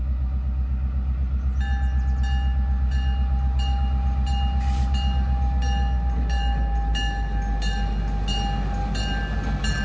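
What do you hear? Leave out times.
An EMD GP7 diesel locomotive runs with a steady low engine drone that grows louder as it approaches.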